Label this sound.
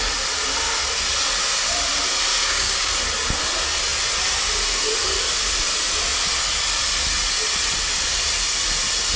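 hiss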